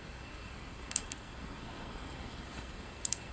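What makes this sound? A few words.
computer mouse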